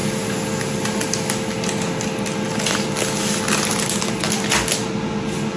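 Dry bulgur being poured from a plastic bag into a glass: the bag crinkles and the grains fall in, heard as scattered light ticks over a steady low hum.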